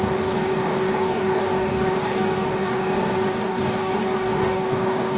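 Electric air blower running to keep an inflatable game arena inflated: a steady motor hum over an even rush of air.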